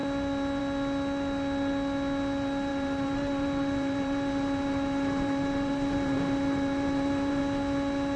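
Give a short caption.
Profile Draken radio-controlled model airplane in flight, its motor and propeller running with a steady high whine at constant throttle, over a constant rush of air, heard from a camera mounted on the airframe.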